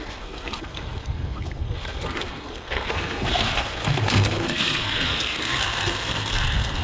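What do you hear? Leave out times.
Water splashing and sloshing against a boat's side.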